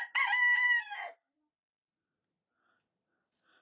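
A bantam rooster crowing once: a single short, high-pitched crow just over a second long at the start, followed by quiet.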